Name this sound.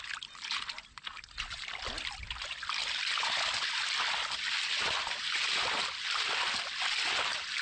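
muddy water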